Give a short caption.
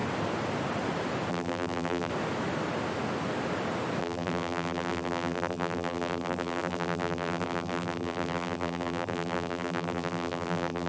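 Steady, even rushing noise that does not change in level or character.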